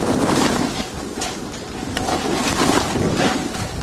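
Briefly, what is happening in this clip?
Wind buffeting the microphone of a moving snowboarder's camera, surging and easing, mixed with the hiss of the snowboard sliding through deep snow.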